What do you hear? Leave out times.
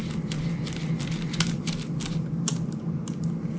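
Small irregular clicks and rustles from a precision screwdriver backing out screws and hands handling a ducted FPV drone's plastic frame, over a steady low hum.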